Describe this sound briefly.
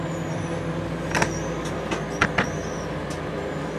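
Microwave oven running with light bulbs inside: a steady electrical hum from the oven, with faint high squeals and chirps from the plasma glowing in the bulbs.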